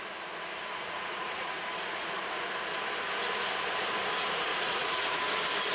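A six-axle ET22 electric freight locomotive passing close by at low speed, growing louder as it nears: a steady whine with rapid mechanical clicking from its wheels and running gear from about three and a half seconds in.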